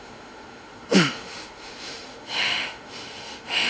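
A man grunting once with a falling pitch about a second in, then breathing out forcefully twice, straining through high-repetition cable biceps curls.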